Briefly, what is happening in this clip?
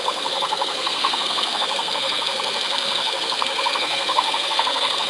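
Underwater sound picked up by a GoFish Cam towed on a fishing line: a steady, fast mechanical ticking with a constant hum, as water rushes past the camera housing while it is pulled along.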